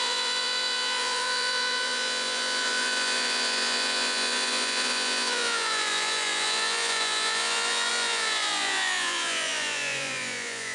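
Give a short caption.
Hitachi 120 mm electric hand planer (1140 W, 100 V) running free with no wood.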